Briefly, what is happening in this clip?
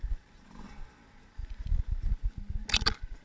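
Enduro dirt bike engine rising and falling in pitch as the throttle is worked over rough trail.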